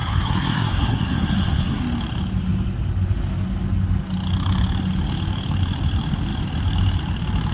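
Farm tractor diesel engine running steadily at low revs, a continuous low rumble.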